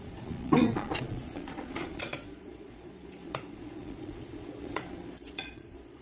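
Metal spoon and fork clinking and scraping against a plate while mixing gravy into rice. The clinks come irregularly, about a dozen, with the loudest about a second in.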